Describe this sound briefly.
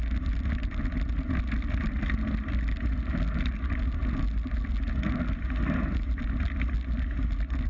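Mountain bike descending fast over loose gravel: steady heavy wind buffeting on the microphone with a deep rumble, over a continuous clatter of tyres and bike rattling on stones.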